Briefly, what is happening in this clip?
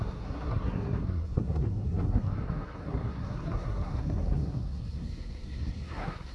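Wind buffeting the microphone of a camera on a bike rolling fast down a gravel trail, with a steady low rumble from the tyres and short knocks and rattles as the bike goes over bumps.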